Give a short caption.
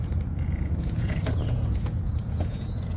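Scattered clicks and crackles from a small RC rock crawler's tyres crawling over twigs, needles and rock on a forest trail, over a steady low rumble.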